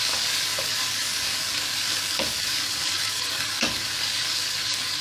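Tomatoes, onion, dried anchovies and sweet soy sauce sizzling steadily in a frying pan while a wooden spoon stirs them. Two sharp knocks of the spoon against the pan come midway, the second and louder one about three and a half seconds in.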